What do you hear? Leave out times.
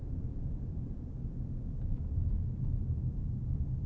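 A car driving along: a steady low rumble of engine and tyre noise.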